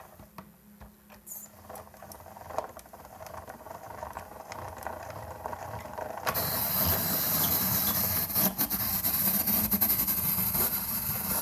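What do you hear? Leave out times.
Tabletop rotary apple peeler turning an apple on its spindle.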